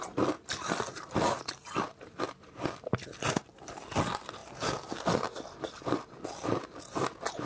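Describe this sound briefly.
Biting and chewing packed shaved ice topped with passion fruit pulp, heard close up: a continuous run of rapid, crisp crunches.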